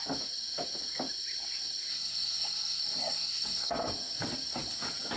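Steady, high-pitched chorus of insects, typical of crickets at dusk. A few sharp knocks cut through it, the loudest about three and a half seconds in and two more near the end.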